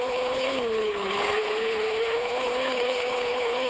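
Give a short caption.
Small engine of a radio-controlled off-road buggy, heard close up from on board, running at high revs.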